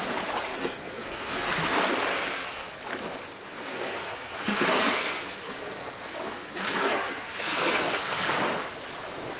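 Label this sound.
lake waves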